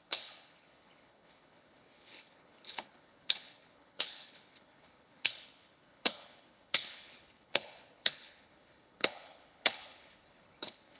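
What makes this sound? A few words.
wood chopping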